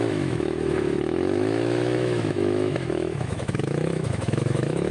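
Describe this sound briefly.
Trail motorcycle engine under way.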